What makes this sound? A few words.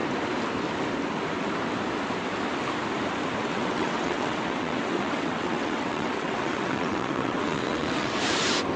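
river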